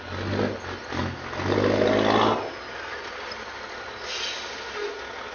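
Heavy diesel engine of a loaded log truck and its helping tractor labouring up a steep grade, revving in several surges that peak about one to two seconds in, then easing off. A short hiss comes about four seconds in.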